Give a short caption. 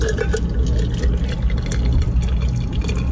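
Hot water poured in a thin stream from a small pot into a stainless steel vacuum flask.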